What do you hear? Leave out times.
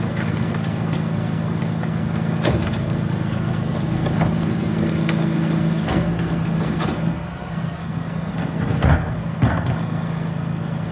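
Rear-loader garbage truck's diesel engine idling steadily while wheeled carts are banged against the hopper to empty them, giving several sharp knocks.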